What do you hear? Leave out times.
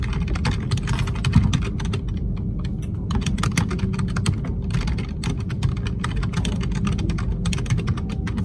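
Fast typing on a low-profile computer keyboard.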